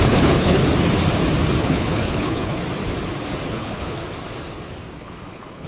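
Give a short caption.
Ocean surf.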